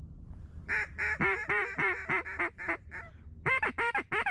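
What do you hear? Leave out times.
Mallard duck call blown in long runs of rapid, loud quacks, with short pauses between runs.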